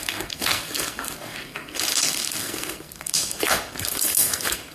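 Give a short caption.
Hands squeezing, kneading and poking a large mass of glossy slime mixed with foam beads and glitter, giving a dense, irregular run of crackling pops and squelches.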